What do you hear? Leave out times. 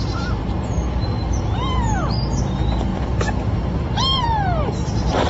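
Kittens meowing.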